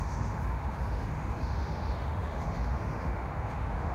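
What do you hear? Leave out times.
Outdoor garden ambience: a steady low rumble with a few faint, distant bird chirps.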